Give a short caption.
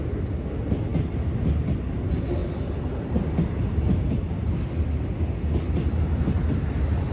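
A long container freight train's wagons rolling past, a steady rumble of steel wheels on the rails.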